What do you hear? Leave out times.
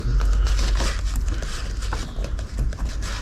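Rustling and crinkling noise with many light clicks, over a steady low rumble.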